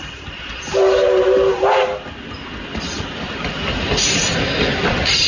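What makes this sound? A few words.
steam train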